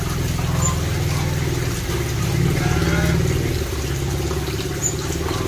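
A steady low mechanical drone, like a motor or engine running, with a few faint chirps from small aviary birds.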